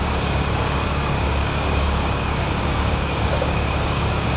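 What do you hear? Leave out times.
Steady background noise of an open ground: a constant low hum under a faint hiss.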